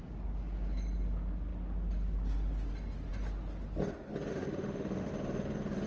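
Train running on the railway bridge directly overhead, heard as a steady deep hum inside the concrete underpass, then a louder, rapidly clattering rumble starting about three and a half seconds in as more cars cross above.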